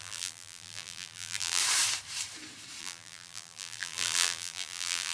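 Bedding and a padded fabric bag rustling as they are handled and pushed into place on a camp cot, in several short swishes.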